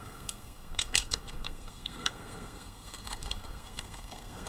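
Protective backing being peeled off the base of a copper graphics-card cooler by hand, heard as scattered, irregular small sharp clicks and ticks.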